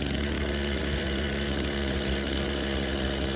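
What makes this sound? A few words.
engine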